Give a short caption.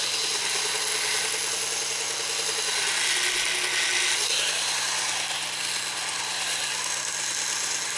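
Work Sharp belt knife sharpener with its blade grinding attachment and a coarse 120-grit belt, grinding steel off a knife blade to reshape a tanto transition into a drop-point belly: a steady hiss of steel on the belt over the motor's hum.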